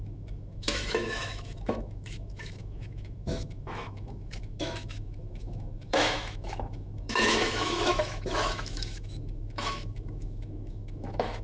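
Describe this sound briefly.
A metal slotted spoon scraping and clinking against the rims of a steel stock pot and a nonstick pot as chunks of boiled meat are lifted out of broth and dropped in, with short wet splashes of dripping broth. The clinks are scattered irregularly.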